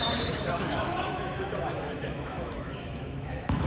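Voices of players and spectators talking across a large gym, with a volleyball bounced once on the hardwood floor near the end, a single sharp knock.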